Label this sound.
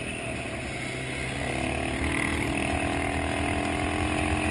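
dirt bike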